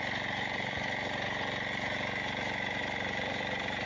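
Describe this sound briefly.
9 hp walk-behind power tiller's single-cylinder diesel engine running steadily under load as its rotary tines churn dry soil.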